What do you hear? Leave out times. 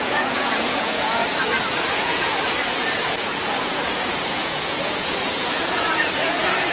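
Steady rush of a waterfall, with many people's voices chattering over it.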